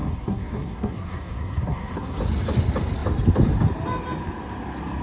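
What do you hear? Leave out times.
Road traffic.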